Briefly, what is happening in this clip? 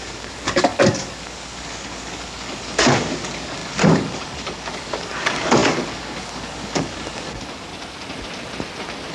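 A series of sharp knocks over a steady hiss.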